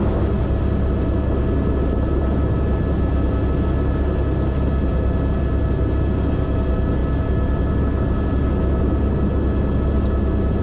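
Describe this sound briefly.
Airbus AS350 B3 Esquilo helicopter running: a steady drone of rotor and single turbine with a constant whine.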